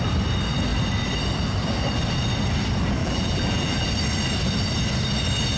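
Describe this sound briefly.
BNSF double-stack intermodal train rolling past, its well cars rumbling steadily on the rails while the wheels squeal in several steady high tones.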